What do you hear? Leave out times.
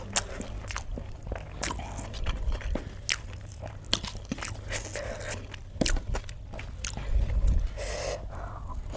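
Close-up eating sounds: wet chewing with many short crunching, crackling bites. Fingers mix rice against a steel plate.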